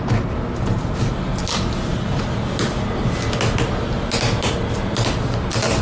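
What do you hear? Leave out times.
White packing tape being pulled off a hand-held roll in short tugs and pressed onto a cardboard box, a series of irregular sharp crackles.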